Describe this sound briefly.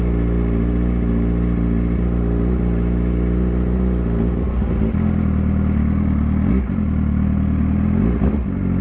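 2006 Suzuki GSX-R600's inline-four engine running at a steady speed under way.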